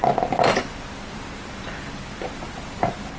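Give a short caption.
Small metal parts clinking in a plastic tub as they are fished out of a soak in white spirit.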